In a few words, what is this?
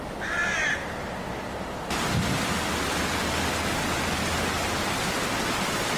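rain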